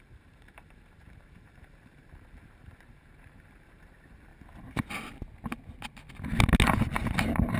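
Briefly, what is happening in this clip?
4x4 vehicle driving off-road, heard from inside the cab.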